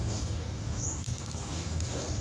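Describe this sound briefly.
Young zebra dove fluttering its wings and knocking about in its bamboo cage as it is fed from a cloth through the bars, with scattered light clicks.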